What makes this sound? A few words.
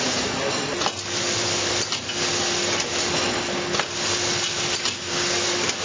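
packaging machine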